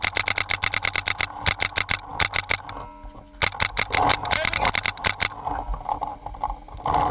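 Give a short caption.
Paintball markers firing: a few single shots.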